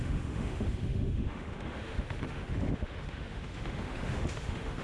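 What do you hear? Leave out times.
Wind buffeting the microphone of a helmet-mounted action camera during a fast mountain bike descent on a dirt trail, with rumbling tyre noise and short knocks and rattles of the bike over bumps.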